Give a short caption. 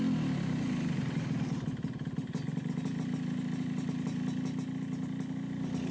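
Yamaha RX-King two-stroke single-cylinder engine running through a Creampie stainless steel racing exhaust, stationary. It is revved in a series of throttle blips, pitch rising and falling.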